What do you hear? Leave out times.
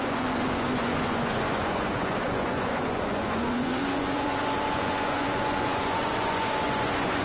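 Snowmobile engine running under way.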